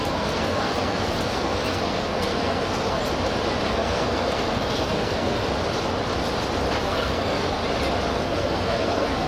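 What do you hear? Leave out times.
Electroputere 060-DA (LDE2100) diesel-electric locomotive, with its Sulzer 12LDA28 engine, running steadily as it rolls slowly up along the platform.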